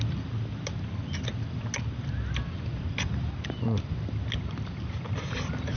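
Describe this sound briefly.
Close-mouthed eating of crispy battered fried papaya: scattered sharp smacks and crunches.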